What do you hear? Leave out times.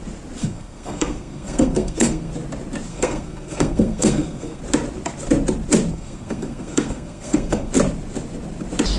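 Hand-knotting a carpet on an upright loom.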